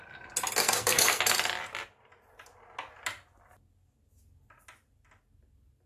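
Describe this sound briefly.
Marbles clattering down a wooden wave-slope marble run block.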